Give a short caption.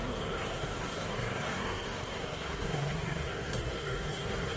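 Diesel locomotive engine of a freight train running with a steady hum, with a few faint high clinks now and then.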